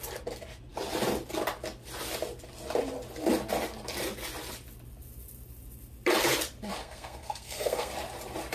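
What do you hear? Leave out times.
Costume jewelry clinking and rattling as pieces are handled and sorted by hand: beads, chains and metal pieces jostling in several irregular bursts.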